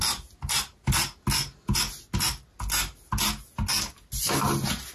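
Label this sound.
tape runner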